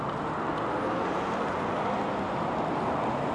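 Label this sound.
street traffic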